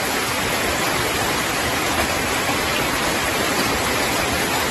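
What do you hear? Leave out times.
Steady rainfall on trees and leaves: an even, unbroken hiss of drops that neither builds nor fades.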